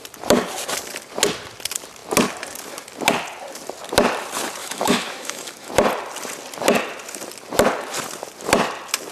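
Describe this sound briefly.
Mini parang chopping into a frozen ash log about 10–11 cm thick.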